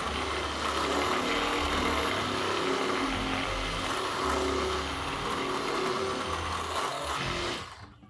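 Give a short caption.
Philips immersion blender running in a bowl of melted butter and sugar.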